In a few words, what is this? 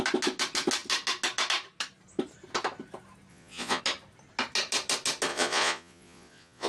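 ratchet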